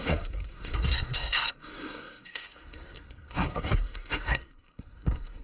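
Metal tools being handled: clinks and scrapes, a short metallic ring about a second in, and a run of knocks and rattles later on.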